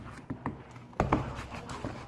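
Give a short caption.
A plastic spoon stirring sticky slime in a plastic bowl: irregular clicking and knocking of the spoon against the bowl.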